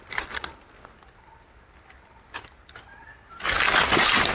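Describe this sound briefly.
Crinkling and rustling in short bursts as a backpack and plastic sacks are handled on a bed of dry fallen leaves.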